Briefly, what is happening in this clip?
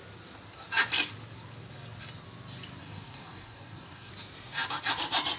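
Small flat steel file rasping across the point and barb of a steel fishing hook, with a metallic ring.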